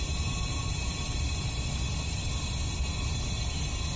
Hiss from gas exhaust, home. Zoom H2 internal mics.